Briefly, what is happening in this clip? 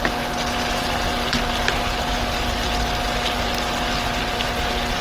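Noodle soup simmering in a wok on a gas burner: a steady bubbling hiss.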